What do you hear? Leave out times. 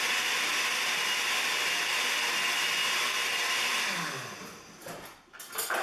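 Countertop blender blending a milkshake of milk, banana, oats and raspberries.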